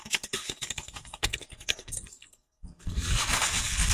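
Clear plastic clamshell food container crackling and clicking as it is handled right up against the microphone for ASMR: a quick run of small clicks, a short break about two and a half seconds in, then a loud close rustling rub.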